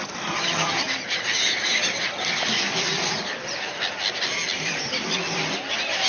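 A flock of gulls calling: many short, high squealing cries overlapping continuously.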